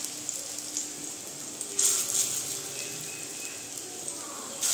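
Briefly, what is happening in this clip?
Pea and moong dal fritters sizzling in hot mustard oil in a steel kadai, a steady frying hiss.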